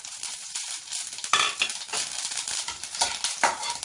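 Panch phoron (whole five-spice seeds) sizzling and crackling as it hits hot mustard oil in a wok, the tempering step of the dish. The sizzle starts just after the seeds go in and is stirred with a metal spatula, with a few sharper knocks of the spatula on the pan.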